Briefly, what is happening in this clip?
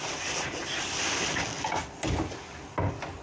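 Irregular clicks and knocks of computer hardware being handled and fitted onto the motherboard of an open-frame mining rig.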